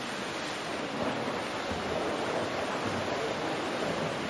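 Steady splashing and rushing of water from several swimmers racing, their arm strokes and kicks churning the pool surface.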